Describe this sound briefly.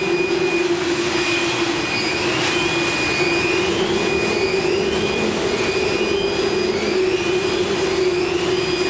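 Hurricane-force wind roaring with heavy rain driven against a window, and a steady low howl that holds roughly one pitch throughout.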